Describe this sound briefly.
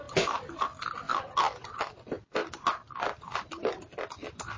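Close-up biting and chewing of brittle slate pieces: a dense run of sharp crunches and crackles.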